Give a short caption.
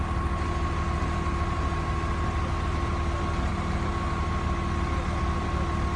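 Heavy machinery engine idling steadily, with a constant high-pitched whine above its low hum.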